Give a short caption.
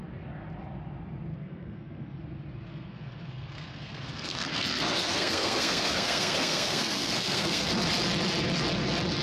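F-35 fighter jet's single Pratt & Whitney F135 turbofan on take-off and a steep climb.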